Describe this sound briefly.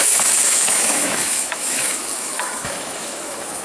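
Downhill mountain bike passing close on a dirt track.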